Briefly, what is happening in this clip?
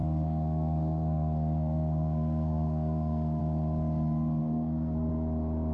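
Yamaha 5 outboard motor running steadily at high throttle.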